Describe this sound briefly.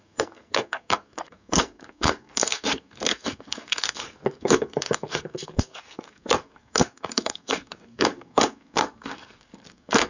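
Thick white slime, freshly activated, being worked by hand: a rapid, irregular run of sticky pops, crackles and tearing sounds as it is kneaded and pulled apart.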